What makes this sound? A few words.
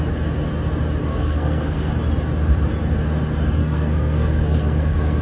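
mechanical drone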